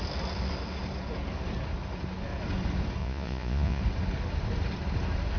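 Off-road vehicle engine running with a steady low rumble; a faint high hiss drops out about one and a half seconds in.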